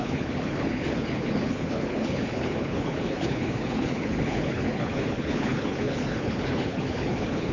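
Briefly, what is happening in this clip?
A New York City Subway J train running at speed, heard from inside the car: the steady rumble of wheels on the rails, with faint clicks throughout.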